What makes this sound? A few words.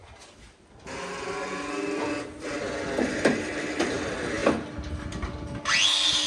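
grinder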